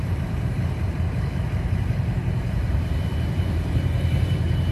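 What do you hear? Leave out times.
Pickup truck engine running steadily.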